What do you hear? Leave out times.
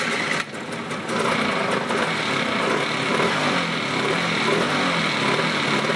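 1996 TigerShark Montego personal watercraft's two-stroke twin engine, cold-started on choke.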